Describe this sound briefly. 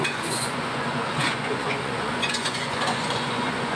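A few clinks of a metal ladle against an aluminium stockpot and mussel shells as cooked mussels are scooped out, over a steady background hum and hiss.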